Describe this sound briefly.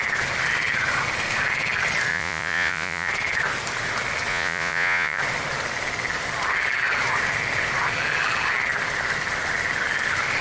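Frogs croaking.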